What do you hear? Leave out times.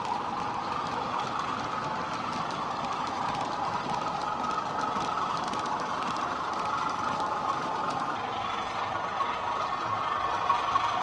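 Hornby Class 31 model locomotive's DCC sound decoder playing a recorded Class 31 diesel engine through its small onboard speaker, mixed with the rattle of the model's wheels on the track.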